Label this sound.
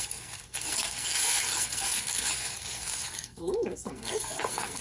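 cellophane wrap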